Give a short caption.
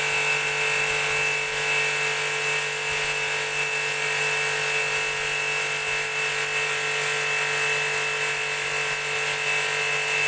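High-pressure washer's motor and pump running steadily: an even mechanical hum with several steady tones that do not change.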